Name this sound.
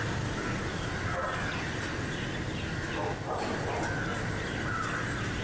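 vehicle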